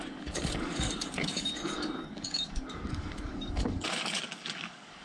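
Footsteps and trekking-pole clicks on loose rock with light clinking of metal gear, over gusty wind noise on the microphone that drops away about four seconds in.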